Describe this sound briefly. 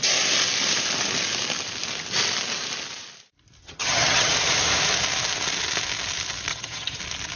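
Pig liver sizzling on a hot flat rock over a wood fire.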